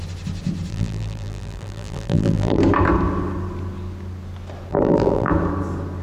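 Cello: a low steady drone, then two sharp attacks on the strings, about halfway and near the end. Each rings out with a pitched tone and fades over a second or so.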